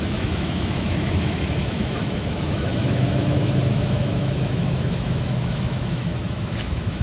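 Steady low engine rumble with a faint hum that grows a little louder about three seconds in and then eases off, over outdoor wind and water noise. A couple of faint clicks come near the end.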